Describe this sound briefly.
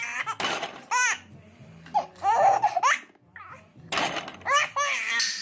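A baby laughing hard in repeated short peals, each rising and falling in pitch.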